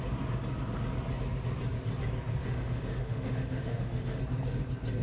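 Street-rod coupe's engine running with a steady low rumble as the car rolls slowly past.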